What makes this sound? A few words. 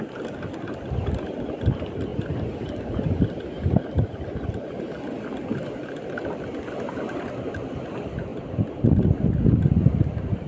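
wind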